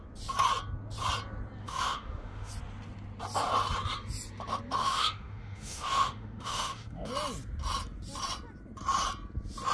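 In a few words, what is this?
scraping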